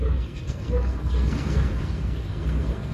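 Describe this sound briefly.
Water splashing and sloshing as two Asian elephants, a mother and calf, roll about in a muddy pool.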